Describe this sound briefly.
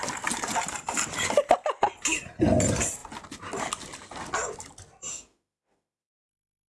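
Pit bull worrying crawdads in a plastic tub: dog noises mixed with rapid scraping and knocking against the tub.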